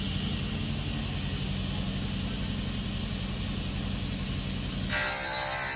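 SICAR 3200 sliding-table panel saw running with a steady motor hum. About five seconds in, the blade cuts through a board for about two seconds, a loud, harsh cutting noise over the hum, then the saw goes back to running free.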